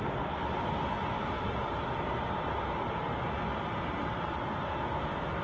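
O-scale model taconite ore cars rolling past on the layout track, a steady rolling noise of wheels on rail.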